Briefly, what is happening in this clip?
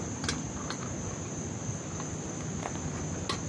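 A steady high-pitched chorus of insects.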